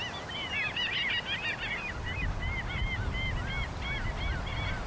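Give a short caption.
Wind and choppy waves washing onto a shore, rising and falling in swells.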